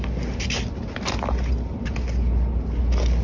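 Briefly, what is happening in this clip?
Footsteps crunching and rustling on dry fallen leaves and grit.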